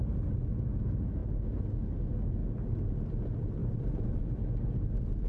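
Car driving on a wet road, heard from inside the cabin: a steady low hum of engine and tyres.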